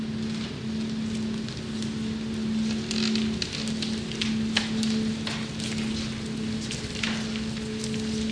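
A steady low hum runs throughout, with faint scattered clicks and shuffles of actors' feet and robes as the chorus moves across the stage.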